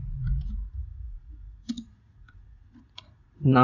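Two short, sharp computer mouse clicks, a little over a second apart, against faint low room hum.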